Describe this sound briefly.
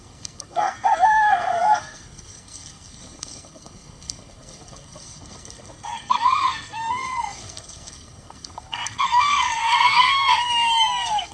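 Roosters crowing several times.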